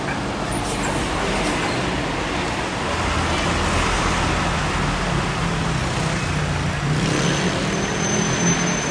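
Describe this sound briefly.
Road traffic passing on a multi-lane road.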